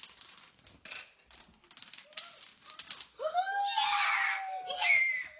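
A chain of wooden domino blocks toppling one into the next: a rapid run of light wooden clicks for about four seconds. Then a child lets out a long, loud scream of delight, the loudest sound.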